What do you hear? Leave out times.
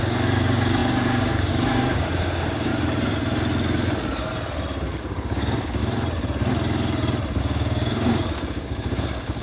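Yamaha Big Bear 350 ATV's single-cylinder four-stroke engine running under way.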